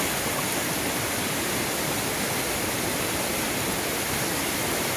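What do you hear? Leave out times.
A fast mountain river rushing over rocks: a steady, unbroken noise of flowing water.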